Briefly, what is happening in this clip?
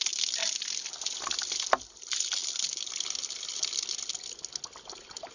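Water gushing from an outdoor tap onto a concrete slab while steel cups and bowls are rinsed under it, with occasional clinks of metal on metal.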